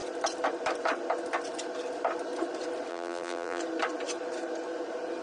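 Drywall knife scraping popcorn texture off a ceiling: a quick run of sharp clicks and scrapes from about half a second in, with one more near the middle. Under it a steady motor hum runs throughout.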